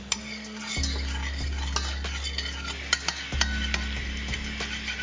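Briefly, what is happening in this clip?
A spoon stirring sugar into red wine boiling in a stainless steel saucepan, the wine bubbling and sizzling as it reduces to a syrup, with sharp clinks of the spoon against the pan.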